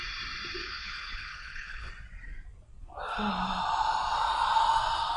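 A woman breathing audibly and slowly: a long, drawn-in breath through the nose, a short pause about two and a half seconds in, then a louder, breathy out-breath like a sigh.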